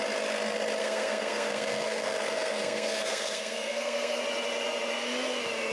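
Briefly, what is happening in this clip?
Electric hand mixer with dough hooks running steadily as it kneads bread dough, a constant motor whine.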